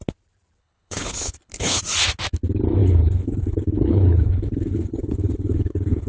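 Rustling and scraping against the microphone about a second in, then a cat's low, rapidly pulsing rumble that carries on steadily.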